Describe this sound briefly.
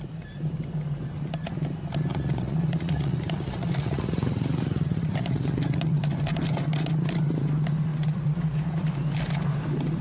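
VSETT electric scooter on the move.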